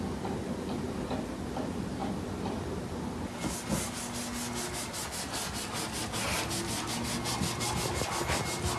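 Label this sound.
cloth rubbing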